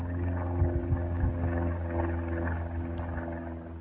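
A small engine, likely a petrol golf cart's, running steadily as a low, even hum, with a couple of faint knocks about a second in.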